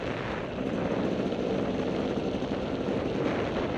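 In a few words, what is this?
dirt bike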